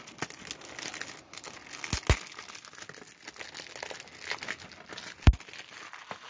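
Plastic wrap crinkling and a security sticker being peeled off a plastic DVD case, an irregular crackle with a few sharp clicks, the loudest about halfway through.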